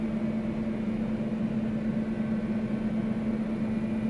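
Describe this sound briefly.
Zayer KP 5000 CNC portal milling machine running under power.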